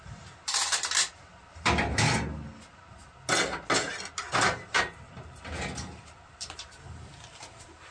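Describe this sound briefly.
Metal cups and dishes clinking and clattering as they are set one by one onto a wire dish rack, in irregular sharp knocks.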